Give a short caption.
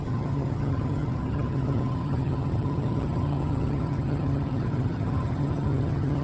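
Farm tractor engine running steadily under load while pulling a side-delivery hay rake.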